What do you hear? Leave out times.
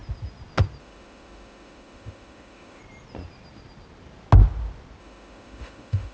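Fiskars X25 splitting axe, swung one-handed, striking and splitting firewood. There are three sharp chops.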